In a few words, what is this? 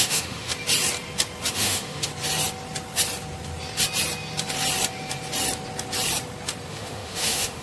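vegetable shredder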